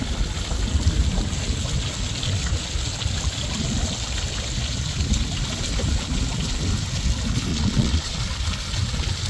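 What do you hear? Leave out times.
Water trickling and running steadily in a fountain's round, shallow pool at the foot of a stone staircase, over a low, uneven rumble.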